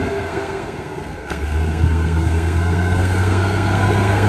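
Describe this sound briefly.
Heavy diesel engine of earthmoving equipment working under load.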